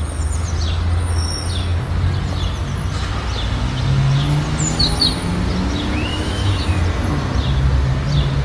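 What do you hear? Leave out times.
City-square ambience: a steady low hum of distant traffic with small birds chirping throughout.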